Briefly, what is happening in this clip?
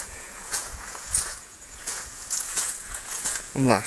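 Footsteps of a person walking along a dry, stony dirt trail, shoes crunching on pebbles, loose earth and dry leaf litter in an uneven rhythm.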